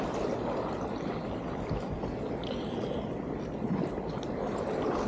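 Rough sea water washing and sloshing against breakwater rocks: a steady rushing noise that swells slightly about three and a half seconds in and again near the end.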